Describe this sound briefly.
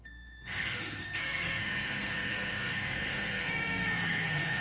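Cordless drill driving a wood screw down through a plywood board into a wooden support leg.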